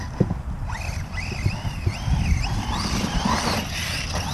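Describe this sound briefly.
Reely Raptor 6S RC truck's brushless electric motor whining, its pitch rising and falling again and again with the throttle, over a heavy low rumble of wind buffeting the microphone.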